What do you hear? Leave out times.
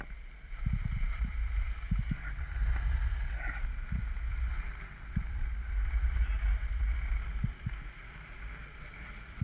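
Wind buffeting a GoPro microphone while skiing downhill, rising and falling with speed, over the hiss and scrape of skis on spring snow.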